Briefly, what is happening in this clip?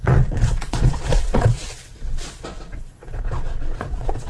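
Trading cards and a foil card pack being handled on a tabletop: an irregular run of clicks, taps and crinkly rustling.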